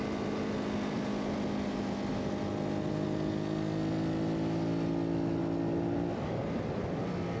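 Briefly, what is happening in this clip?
Ducati Hypermotard 939's L-twin engine running hard on track.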